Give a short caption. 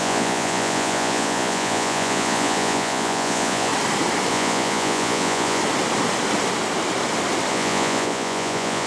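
Swollen, rising river rushing past in full flow: a steady, unbroken noise of turbulent water.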